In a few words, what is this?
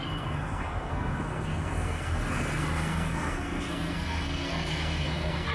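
traffic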